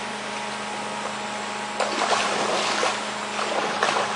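Paddle strokes splashing in the water beside an inflatable boat, with a couple of splashy surges in the second half, over a steady low hum.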